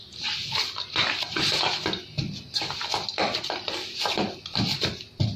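Semolina (suji) and curd dough being kneaded by hand in a stainless steel bowl: irregular soft knocks and rubbing as the dough is pressed and pushed against the metal.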